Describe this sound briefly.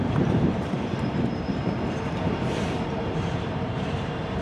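Freight trains passing. First, BNSF diesel locomotives and tank cars run by at speed.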